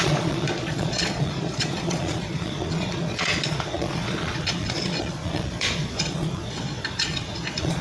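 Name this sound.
tongs on steel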